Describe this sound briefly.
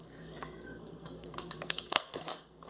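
Snack wrappers and packaging rustling and crinkling as a hand sorts through them, with many small sharp crackles and taps.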